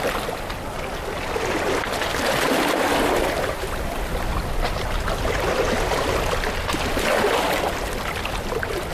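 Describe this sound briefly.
Ocean waves washing onto the shore.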